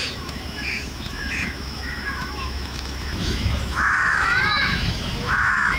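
A crow cawing twice, a longer harsh call about four seconds in and a shorter one about a second later, with faint bird chirps in between.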